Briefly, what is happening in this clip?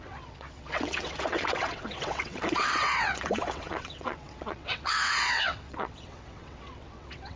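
Mallard ducks and gulls calling in a noisy group.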